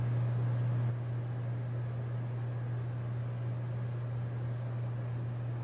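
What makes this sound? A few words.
machine hum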